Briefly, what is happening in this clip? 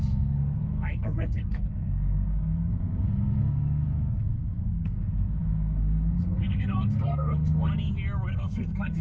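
Semi truck's diesel engine heard from inside the cab, pulling a heavy load away and shifting up through the gears.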